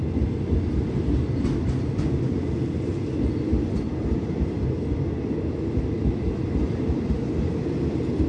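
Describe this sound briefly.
Passenger carriages of a departing rapid train rolling past at close range.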